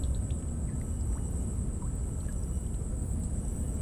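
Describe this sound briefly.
Insects chirring steadily in a continuous high-pitched drone, over a low background rumble, with a few faint scattered chirps and ticks.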